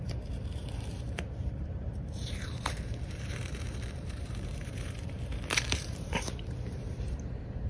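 Adhesive detox foot pad being peeled off the sole of a foot and handled: a few scattered short crackles and crinkles of the pad's backing and sticky edge, the loudest about five and a half seconds in, over a steady low hum.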